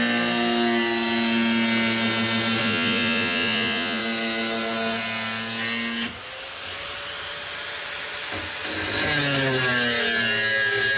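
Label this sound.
power tool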